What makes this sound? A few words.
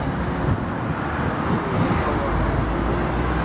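tram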